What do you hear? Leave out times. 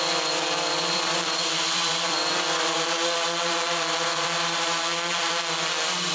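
Hexacopter's six electric motors and propellers whining steadily, heard from its on-board camera, with several tones drifting slowly up and down as the motors change speed to hold the aircraft in the air.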